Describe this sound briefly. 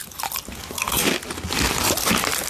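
Crunching and chewing of Takis Intense Nacho rolled tortilla chips close to the microphone: a steady run of sharp, crisp crunches.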